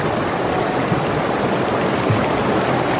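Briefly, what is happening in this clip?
Fast-flowing river water rushing steadily, churning around bison as they swim across.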